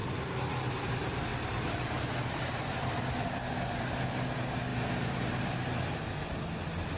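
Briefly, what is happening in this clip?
A 1976 Jeep J10 Honcho pickup's engine running steadily at low revs, a continuous low hum with small shifts in pitch.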